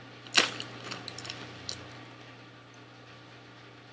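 Foil snack bag of Cheetos popcorn being handled and crinkled: one sharp crackle about half a second in, then a few lighter clicks, after which it goes quiet.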